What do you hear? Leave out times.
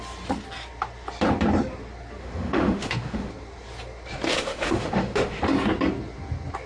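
Handling noise from a Ryobi cordless circular saw being turned over and moved on a hard surface: scattered plastic clicks and knocks.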